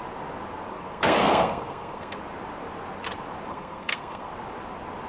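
A single rifle shot about a second in, its echo dying away quickly in the enclosed range, followed by three small metallic clicks about a second apart as the rifle is handled.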